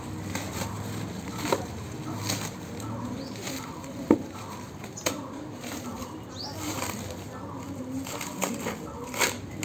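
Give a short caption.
Paper and plastic wrapping being torn and crinkled by hand as it is pulled off a new cricket bat, in scattered sharp crackles.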